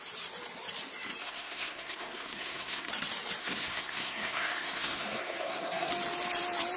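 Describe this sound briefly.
Small children's tricycle rolling over brick paving: its plastic wheels rattle and click steadily over the joints between the paving bricks.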